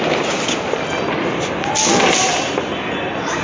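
Fireworks and firecrackers going off: a dense run of distant crackling with several sharper bangs, the loudest about two seconds in.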